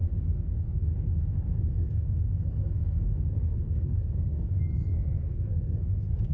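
Steady, loud low rumble with no breaks, heaviest in the bass.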